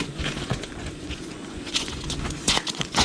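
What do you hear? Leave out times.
Foil-and-paper wrappers of 2019 Heritage Minor League baseball card packs being torn open and crinkled by hand, in irregular clusters of crackling.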